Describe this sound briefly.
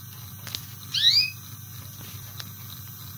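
A pet canary squawking.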